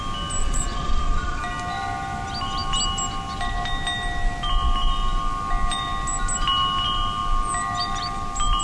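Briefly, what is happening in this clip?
Wind chimes ringing as the wind swings them: several pitched tones are struck at irregular moments and ring on, overlapping one another. A steady low rumble sits underneath.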